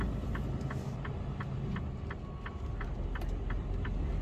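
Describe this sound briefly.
Inside a Mercedes-Benz Actros truck cab, the diesel engine is running on the move with a steady low drone, and its note rises as the truck pulls away.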